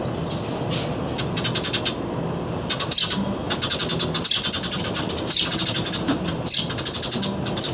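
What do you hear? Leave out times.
Eurasian tree sparrows chirping repeatedly.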